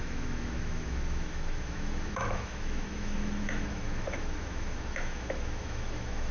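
A handful of sharp, isolated clicks from a computer mouse and keyboard being operated, the loudest about two seconds in, over a faint steady background hum.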